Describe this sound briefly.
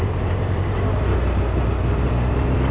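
Motor vehicle engine running while driving.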